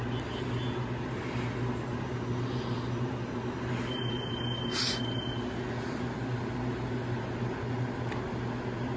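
Taiwan Railways EMU800 electric multiple unit standing at a platform, humming steadily at a low pitch. About three and a half seconds in, a high steady beep sounds for about a second and a half, with a short burst of hiss in the middle of it.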